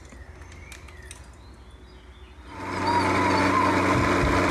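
A few faint clicks, then a countertop blender switched on about three seconds in. Its motor runs loud and steady as it blends cheesecake batter of cream cheese, sour cream and eggs.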